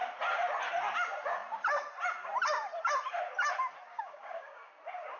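Several hunting dogs barking and yelping, many short calls overlapping several times a second, easing off briefly about four seconds in before picking up again.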